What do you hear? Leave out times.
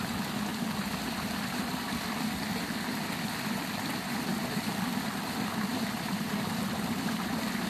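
Water pouring steadily from three wall-mounted water descent (sheer-descent) spouts and splashing below, a continuous rush of water with a low hum underneath.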